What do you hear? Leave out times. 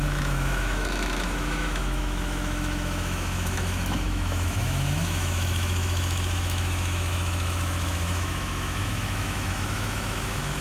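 Schaeff wheeled excavator's diesel engine running steadily under hydraulic load while digging and loading soil, its pitch rising briefly a few times as the boom and bucket work.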